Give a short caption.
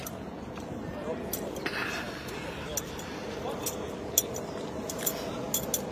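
Footsteps walking on dry, sandy dirt.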